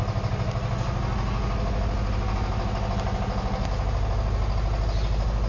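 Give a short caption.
A steady low engine-like drone, a continuous hum with an uneven rumble underneath.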